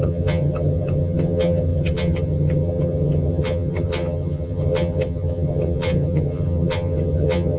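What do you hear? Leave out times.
Wood fire in a wood-burning tent stove crackling.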